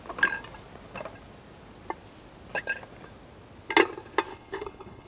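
Handling noises of food in plastic bags being taken out of a motorcycle's soft saddlebag: a series of short rustles and light knocks, the loudest about three and a half seconds in.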